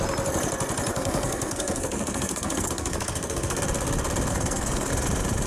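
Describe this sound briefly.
Go-kart's Predator single-cylinder four-stroke engine at full throttle, accelerating from a standstill.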